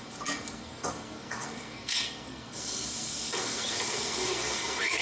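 A few light kitchen clicks and knocks, then a steady hiss from about halfway. Near the end an electric stand mixer starts up with a quickly rising whine that settles at a steady pitch, beating butter.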